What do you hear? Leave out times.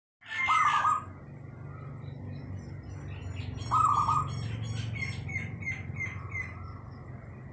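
Birds calling and chirping.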